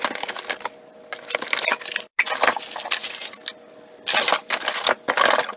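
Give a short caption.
Hands rummaging through a cardboard shipping box: plastic bubble wrap and packing paper crinkling and crackling, with knocks and scrapes of cardboard, in a dense, irregular run of sharp crackles.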